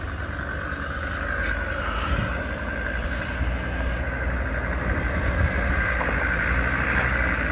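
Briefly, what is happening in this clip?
Land Rover Discovery 4x4 crawling up a rough gravel track and coming close, its engine note rising and falling with the throttle.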